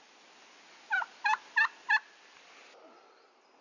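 Turkey calling: four short, loud notes in quick succession, about three a second.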